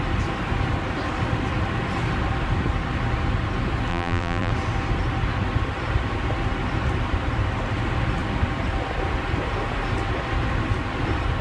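Steady low rumble of a ferry under way, heard from its open deck: engine and machinery noise with a constant hum, and wind buffeting the microphone.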